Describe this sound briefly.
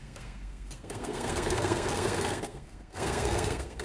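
Electric sewing machine stitching a seam in short runs, stopping and starting.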